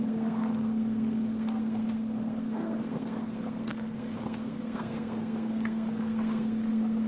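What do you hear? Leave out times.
Room tone during a pause: a steady low hum with a few faint clicks scattered through it.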